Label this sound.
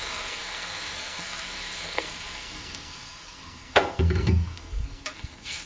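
cooking pan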